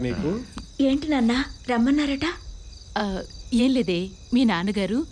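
Crickets chirring steadily in the background, a continuous high note under spoken dialogue, the voices being the loudest sound.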